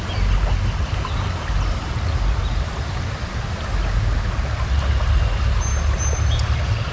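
Stream water running: a steady, even rush.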